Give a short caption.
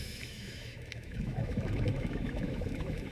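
Scuba diver breathing through a regulator underwater.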